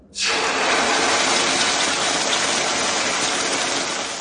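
Barbecue sauce sizzling as it is poured into hot olive oil in a cast-iron skillet. The sizzle starts suddenly about half a second in and holds steady, easing a little near the end.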